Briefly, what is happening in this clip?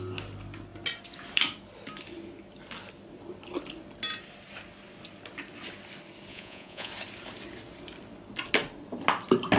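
Close-up eating sounds: a plastic spoon scraping and clicking against a plate, mixed with chewing and sucking on catfish-head pepper soup, in scattered short clicks.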